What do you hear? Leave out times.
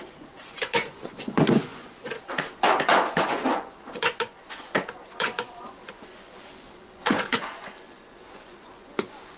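Kitchen work clatter: a dozen or so sharp knocks and clicks of utensils and equipment at irregular intervals.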